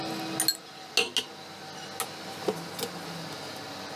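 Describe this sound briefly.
A metal spoon scraping and clinking against a glass mixing bowl and a metal tart tin while thick chocolate cake batter is scraped out.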